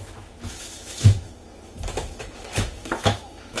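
Cardboard hobby box of trading cards being handled on a table: a few scattered knocks and light rustles, the sharpest about a second in.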